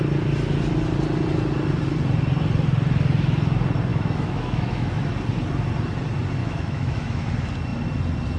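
A motor vehicle's engine running with a steady hum that grows louder about two and a half seconds in and then fades, as if passing by.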